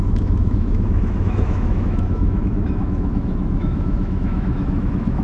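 Wind buffeting the microphone on a small open dinghy on the water: a steady low rumble, with a faint steady hum behind it.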